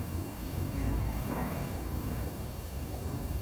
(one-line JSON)
{"title": "Hercules St, Dulwich Hill NSW, Australia - Skateboard Park", "date": "2017-09-22 13:15:00", "description": "Skateboarders, cars passing & a plane", "latitude": "-33.91", "longitude": "151.14", "altitude": "16", "timezone": "Australia/Sydney"}